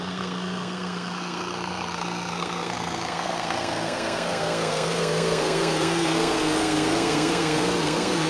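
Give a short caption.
Pro Stock semi truck's diesel engine running flat out under load as it pulls the sled.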